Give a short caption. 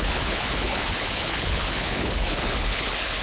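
Heavy rain with rolling thunder, the deep rumbles swelling several times.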